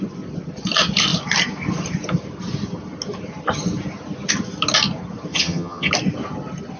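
Macaques chewing and biting food: a scatter of short, sharp crunches and clicks, a quick cluster about a second in and more spread through the second half, over near silence.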